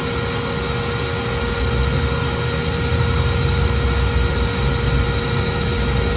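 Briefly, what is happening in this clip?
Bee vacuum's motor running steadily with a high whine while its hose sucks up bees.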